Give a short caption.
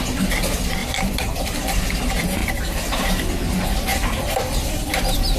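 Scattered small clicks and taps of hand work as a motorcycle's front brake cable, its spring and rubber boot are fitted.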